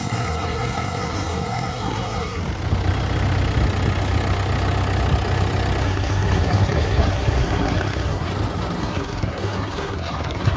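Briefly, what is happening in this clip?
Swaraj 843 XM tractor's diesel engine running.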